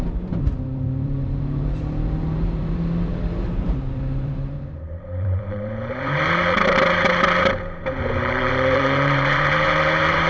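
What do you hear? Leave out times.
Tuned SEAT Ibiza TDI turbodiesel accelerating hard through the gears, its engine pitch climbing in steps with a brief drop at a gear change.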